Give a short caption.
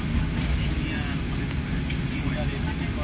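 Steady low rumble inside the cabin of an Airbus A380 rolling along the ground after landing: engine and wheel noise heard from a window seat, with a faint steady hum.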